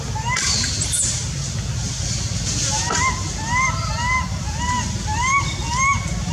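An animal call, a short rising-and-falling note, repeats about twice a second from about two and a half seconds in over a steady low hum. A few sharp snaps come before it, and a louder rustle near the end.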